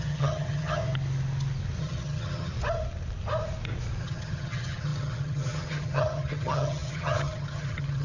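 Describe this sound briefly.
Street ambience with a steady low rumble.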